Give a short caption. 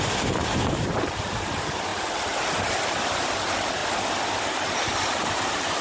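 Swollen, muddy floodwater rushing steadily under a bridge.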